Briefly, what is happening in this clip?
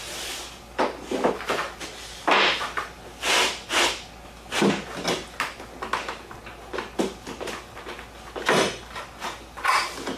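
Drop-and-lock laminate floor planks being fitted by hand: irregular sharp knocks and clicks as the planks are handled, set down and pressed into their locking joints.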